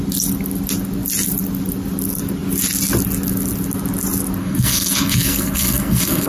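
Chopsticks and a nylon turner lifting and tossing cooled stir-fried somen noodles in a non-stick pan: soft, faint squishing of the noodles, with a few short knocks of the utensils against the pan in the second half.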